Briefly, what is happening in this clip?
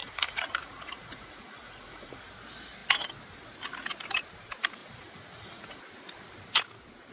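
Snail shells clicking and knocking as they are handled and picked at with a twig: a few scattered sharp clicks.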